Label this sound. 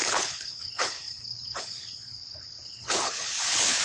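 harvesting sickle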